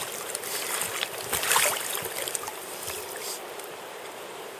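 Shallow river water running steadily, with a burst of splashing about one and a half seconds in as a steelhead is lowered back into the water, then an even, softer rush of water.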